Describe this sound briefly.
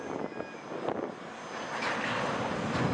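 Heavy lorry traffic passing close by on a road.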